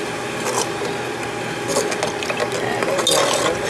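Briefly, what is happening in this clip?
Metal slotted spoon stirring kidney beans in liquid in a metal pot, scraping and clinking against the pot.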